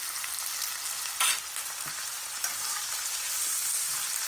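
Sliced onions sizzling and crackling in hot oil in a pan, with one sharp knock about one and a half seconds in.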